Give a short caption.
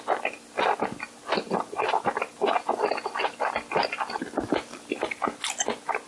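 Close-miked eating of mulhoe, a cold raw fish soup with shredded vegetables and raw seafood.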